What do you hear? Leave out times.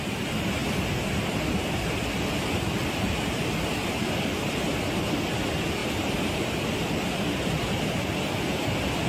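Floodwater torrent rushing down a street, a loud steady rush of water.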